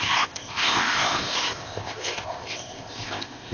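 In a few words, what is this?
trowel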